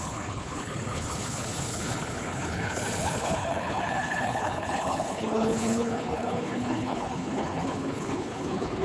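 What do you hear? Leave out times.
Osaka Metro 30000A series subway train pulling out of an underground station, its traction motors whining in several tones that climb steadily in pitch as it accelerates, over the rumble of wheels on rail.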